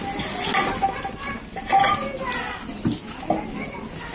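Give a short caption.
Scattered light metal clinks and knocks of cooking utensils.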